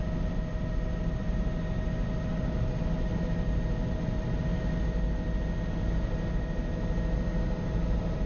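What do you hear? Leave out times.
Helicopter in flight, heard from inside the cabin: a loud, steady drone of engine and rotor with a high whine running through it.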